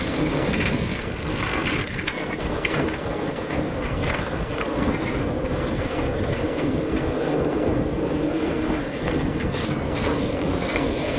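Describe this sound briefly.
Mountain bike ridden over a dirt forest trail: a steady rumble of tyres on the ground and wind buffeting the microphone, with scattered small clicks and knocks from bumps.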